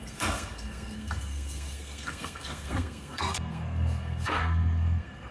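A metal ladle knocking against a stainless steel frying pan three times while thin lamb slices cook in it, the last knock the loudest, over a low hum that stops near the end.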